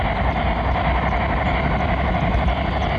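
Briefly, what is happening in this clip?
HO scale model train running with the camera riding on it: a steady motor whine with the rolling rattle of the metal wheels on the track, heard close up.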